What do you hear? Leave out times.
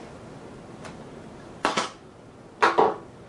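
Cardboard packaging handled by hand.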